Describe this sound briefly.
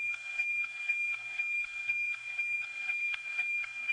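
NOAA 19 weather satellite's APT picture signal, FM-demodulated by an RTL-SDR receiver.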